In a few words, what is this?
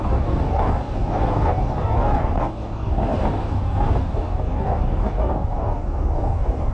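wind noise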